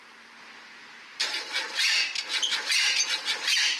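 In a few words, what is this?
engine starter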